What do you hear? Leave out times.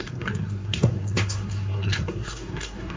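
Close-up wet eating sounds of spicy braised fish: irregular lip smacks, slurps and sucking as pieces in sauce are drawn off chopsticks and chewed, with a few louder slurps.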